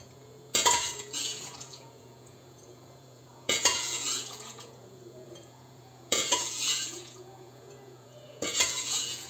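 Metal spoon scraping and clinking inside a stainless steel pressure cooker pot, about four times a couple of seconds apart, as boiled bone-in meat is scooped out.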